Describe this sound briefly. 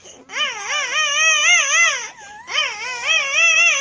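A newborn Irish setter puppy crying in a string of high, warbling whines.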